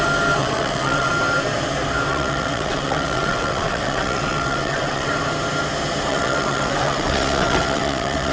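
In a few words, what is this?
mining excavator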